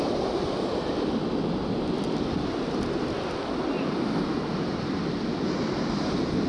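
Surf breaking and washing up a sand beach, mixed with wind buffeting the microphone: a steady rushing noise.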